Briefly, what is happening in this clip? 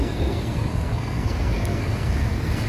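Wind buffeting the microphone over shallow sea water lapping at the shore.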